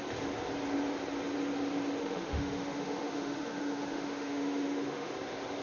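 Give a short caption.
Electric counter-rotating brush (CRB) carpet machine running steadily: a constant motor hum with the brushes scrubbing the carpet pile, agitating it ahead of steam cleaning.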